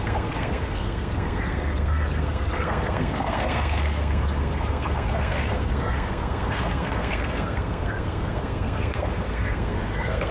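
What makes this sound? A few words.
bird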